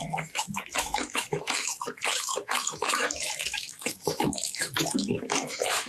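Close-miked wet chewing and lip-smacking while biting roast chicken off the drumstick bone: a dense, irregular run of moist clicks and smacks.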